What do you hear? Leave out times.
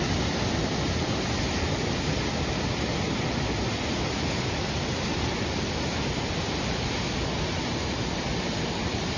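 Floodwater pouring over a dam spillway and churning in the river below: a steady, unbroken rush of water.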